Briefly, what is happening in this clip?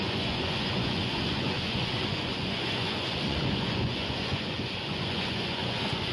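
Steady, loud rush of a BCNA covered-wagon freight train passing close alongside at speed, heard from the open window of a moving train, with wind buffeting the microphone.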